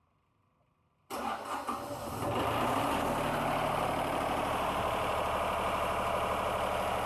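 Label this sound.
diesel engine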